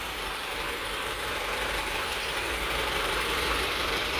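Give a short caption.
A truck's diesel engine idling steadily, a low rumble under a broad hiss.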